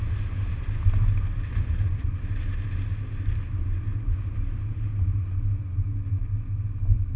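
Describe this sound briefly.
A 2008 Audi A5 3.2 driving along, heard from a camera mounted low on its outside by the front wheel: a steady wind rumble over the microphone with tyre and road noise, and a faint engine note that rises and falls with speed.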